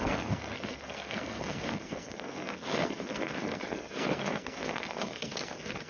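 Footsteps and rustling as camping gear is packed up, with a few irregular knocks and thuds.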